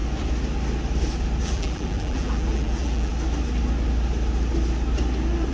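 A steady low rumble of room noise, with a few faint thumps and scuffles of bodies on gym mats and faint distant children's voices near the end.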